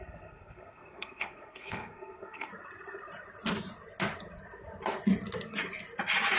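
Close handling noise: a sharp click about one and a half seconds in and another about three and a half seconds in, with short rustles as fingers brush against the phone and handle the idols and their ornaments.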